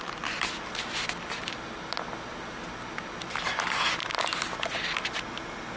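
Handling noise from a small handheld camera being moved about: scattered clicks and rustles, busiest about three and a half to four and a half seconds in, over a steady background hiss.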